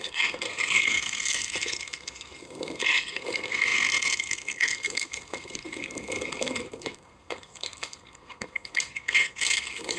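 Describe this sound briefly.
Utility-knife blade slicing through a grid-scored bar of soap, cutting it into tiny cubes that break away with a crisp crackle.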